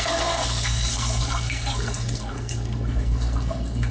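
Toilet flush running down: water rushing and swirling in the bowl and the cistern refilling, fading steadily. A steady whine stops within the first second.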